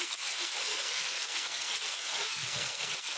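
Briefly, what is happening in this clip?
Heavy rain falling in a steady hiss.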